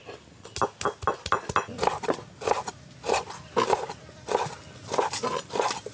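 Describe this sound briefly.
Knife cutting squid into rings on a wooden board.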